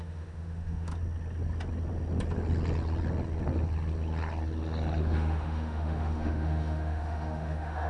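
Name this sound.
motor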